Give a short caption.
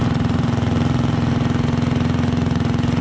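Racing kart's single-cylinder engine idling steadily at about 2600 rpm, close to the microphone.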